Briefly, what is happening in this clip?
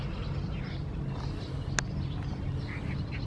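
Birds calling and chirping in short, scattered bursts over a steady low hum.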